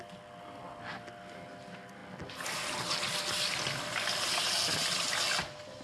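Kitchen sink tap running for about three seconds, starting a couple of seconds in and shutting off abruptly, followed by a single sharp knock.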